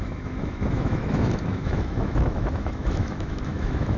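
Wind rushing over the microphone of a moving Yamaha RX100 motorcycle, with the bike's two-stroke single-cylinder engine running underneath. Steady and loud.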